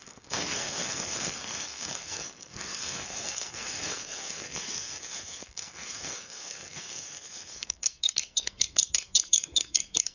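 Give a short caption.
Black plastic bin bag rustling and crinkling in a steady hissy rustle.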